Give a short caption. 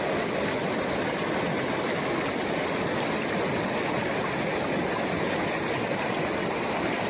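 Shallow river rushing over rocks through a fast riffle, a steady, unbroken rush of water.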